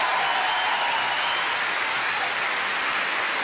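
Studio audience applauding, with a long whistle that fades out about halfway through.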